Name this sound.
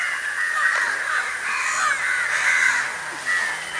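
birds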